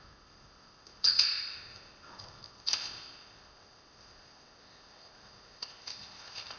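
A training clicker clicks once with a short metallic ring, the marker signal for the learner's correct move. A second sharp clack follows about a second and a half later, and near the end come several light clicks of plastic buttons being handled on the tabletop.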